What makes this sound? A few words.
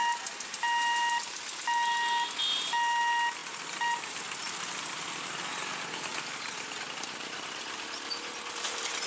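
barrier beeper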